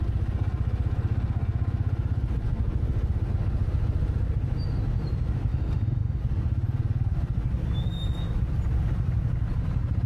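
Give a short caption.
A motor vehicle's engine running with a steady low rumble.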